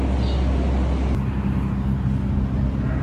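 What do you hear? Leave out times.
A steady low mechanical hum.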